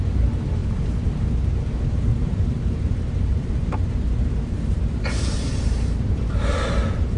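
Steady low room rumble, with a faint click about three and a half seconds in and two short breathy hisses near the end.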